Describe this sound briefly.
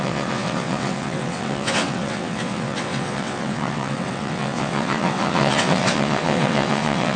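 Engine of a small paver-laying machine with a Probst clamp running steadily as it drives.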